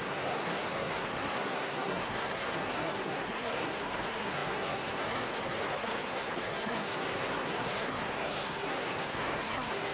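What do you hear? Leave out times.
Waterfall.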